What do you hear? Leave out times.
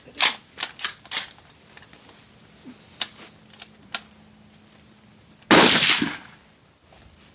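Rifle fire on a firing line during a prone rapid-fire string.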